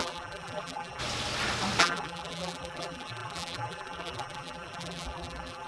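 Steady hissing background noise, with one sharp click about two seconds in.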